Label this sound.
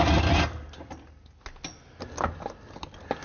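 cordless ratchet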